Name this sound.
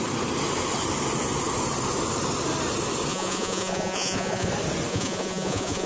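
stream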